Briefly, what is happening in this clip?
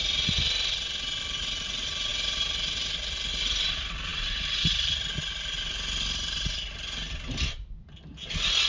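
Ridgid reciprocating saw cutting through a seized steel control arm bolt.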